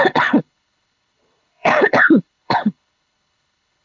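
A person coughing in three short bouts: one at the start, then two more close together about two seconds in.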